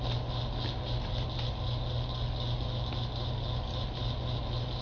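A steady low hum with thin higher tones above it, unchanging throughout, with faint crunches of popcorn being chewed.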